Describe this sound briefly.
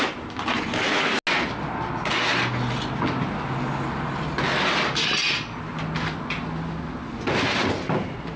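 Long iron hooks and a pole-mounted metal scoop clanking and scraping against each other and the rim of a clay tandoor oven as baked loaves are lifted out.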